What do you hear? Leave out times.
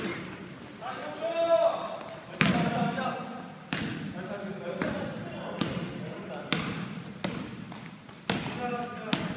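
Indoor basketball game sounds: a basketball bouncing on a hardwood court, repeated sharp thuds from the ball and feet, and brief high squeaks from sneakers. Players shout to each other throughout.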